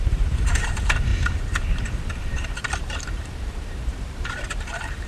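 Hand-crank ice auger worked in and lifted out of a freshly drilled hole in pond ice: irregular clinks and scrapes of metal on ice in two clusters, over a low wind rumble on the microphone.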